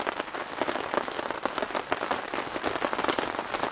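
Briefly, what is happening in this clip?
Rain falling on a tarp shelter overhead, a dense, steady patter of drops.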